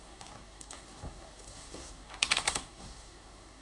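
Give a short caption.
Scattered clicks of a computer keyboard and mouse.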